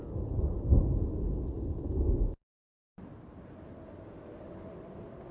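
Low rumbling noise that swells and then cuts off abruptly, followed by about half a second of dead silence and a quiet steady hiss with a faint hum. This is the gap between two songs, one track ending and the next starting.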